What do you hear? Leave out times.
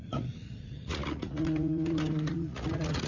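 A woman's voice, wordless or indistinct.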